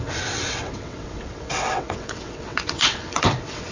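Pens being handled at a desk: soft scratching of a highlighter on paper, then a few small clicks and a sharp plastic click about two and a half seconds in, with another half a second later, as pen caps are pulled off and snapped on.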